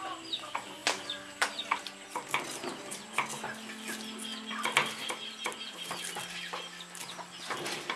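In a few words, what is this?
cleaver chopping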